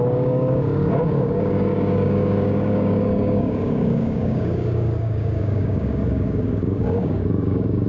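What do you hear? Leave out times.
Motorcycle engine under way, its pitch climbing as it pulls through the revs and dropping back at each gear change or roll-off, several times over.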